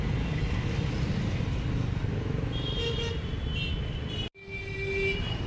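Busy road traffic running steadily, with vehicle horns honking a couple of times in the second half; the sound drops out for a moment about four seconds in.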